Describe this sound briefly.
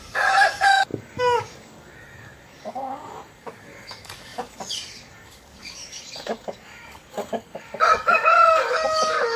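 Roosters crowing again and again: about six long crows spread through, each dropping in pitch at its tail.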